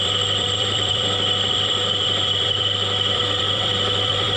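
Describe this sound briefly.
Metal lathe running steadily while the tool turns down the outside of a brass bush. A low hum sits under a constant high-pitched whine.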